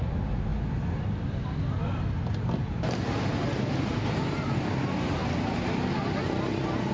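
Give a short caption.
Busy street ambience: road traffic running steadily, with background voices talking.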